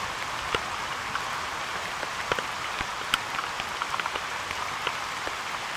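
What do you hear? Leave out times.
Steady rain falling, with many separate drops ticking close to the microphone.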